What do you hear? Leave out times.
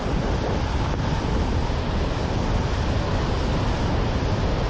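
Wind buffeting the GoPro's microphone while skiing downhill at speed, a heavy steady rumble.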